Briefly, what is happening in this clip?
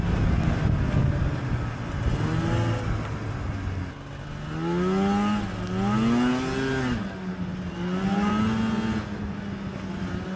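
Two-stroke snowmobile engine heard from the rider's seat under way.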